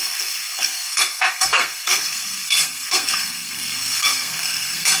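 Potato chunks sizzling in a stainless steel pan while a metal utensil stirs them, clinking and scraping against the pan about eight times over a steady frying hiss.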